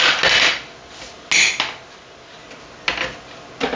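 Clinks and scrapes of cutlery against a dish and the Thermomix's stainless steel bowl as butter is portioned into it: a short scraping clatter at the start, a sharp clink about one and a half seconds in, then two lighter knocks near the end.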